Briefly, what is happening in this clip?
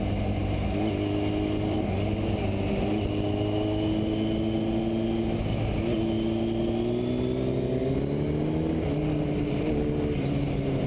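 Motorcycle engine heard from on board while riding, its pitch rising and falling several times with throttle and gear changes, over a steady rush of wind.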